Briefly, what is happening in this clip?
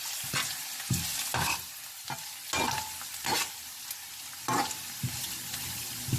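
Chopped garlic and vegetables sizzling in hot oil in a frying pan, with a metal spoon clicking and scraping against the pan as they are stirred.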